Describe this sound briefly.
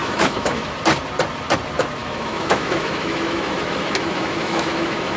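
Sharp clicks from the power window and door lock switches and lock on a 1983 Cadillac Seville's driver door.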